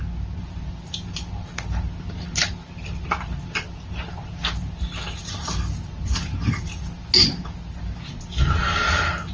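Metal fork on a plate while rice is picked up and eaten: scattered faint clicks and scrapes, with one sharp clink about seven seconds in.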